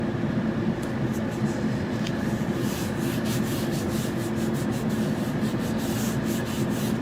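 Fingertips rubbing over a plastic silkscreen stencil to press it down onto a fabric pillow cover. About two and a half seconds in comes a quick run of scratchy strokes lasting around four seconds, over a steady low hum in the room.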